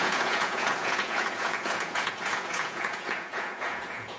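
Audience applauding, many people clapping at once, the clapping thinning out and dying away near the end.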